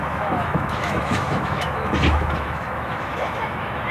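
Playground background with faint children's voices in the distance, and a single dull thump a little over two seconds in.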